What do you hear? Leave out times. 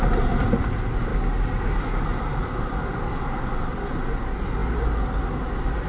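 Steady road and engine rumble heard from inside a moving car on a highway, with a semi truck running close alongside.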